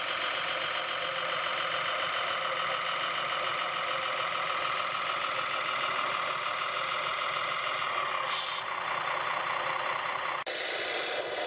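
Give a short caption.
Radio-controlled construction models running: a steady, engine-like mechanical drone with a whine and little bass.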